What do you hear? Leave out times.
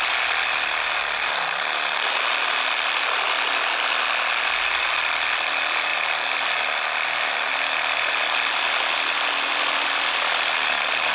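Hyper Tough 20V cordless reciprocating saw running steadily, its blade sawing through a tree limb.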